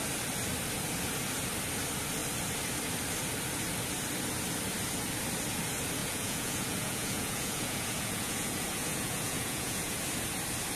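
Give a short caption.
Water pouring over a concrete weir spillway: a steady, unbroken rushing hiss of falling water.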